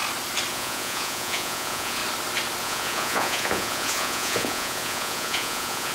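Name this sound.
clock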